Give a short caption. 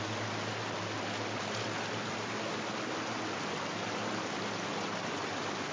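Shallow creek running over rocks: a steady wash of flowing water.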